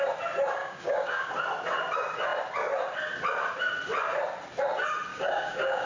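Many kennelled shelter dogs barking nonstop, their barks overlapping with no pause.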